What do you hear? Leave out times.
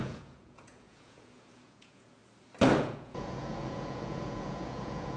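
Girbau commercial tumble dryer.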